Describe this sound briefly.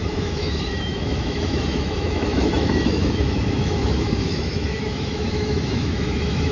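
Double-stack intermodal container cars of a freight train rolling past close by: a steady rumble and rattle of steel wheels on rail.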